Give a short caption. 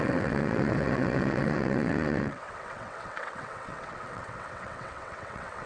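Motorcycle engine running while riding a dirt road.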